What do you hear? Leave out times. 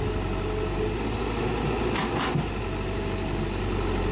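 Caterpillar E120B excavator's diesel engine running steadily while it digs, its note shifting now and then.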